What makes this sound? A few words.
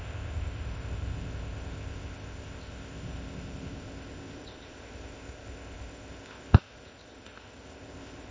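rock impact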